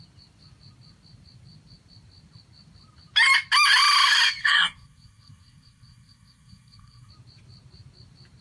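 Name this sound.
rooster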